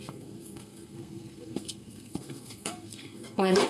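Boiled macaroni being tipped from a dish into a plastic mixing bowl of dressed shredded salad, with faint, scattered clicks and scrapes of the dish against the bowl. A woman says one word near the end.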